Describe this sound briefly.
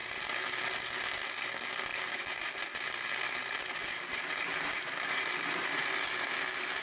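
Stick arc welding on the sheet-steel horn of a Thunderbolt 1003 siren, welding up a crack.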